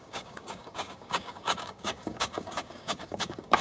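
Rake handle jabbed repeatedly into dry concrete mix at the base of a wooden fence post, packing it down: a quick series of short gritty scraping strokes, about three or four a second.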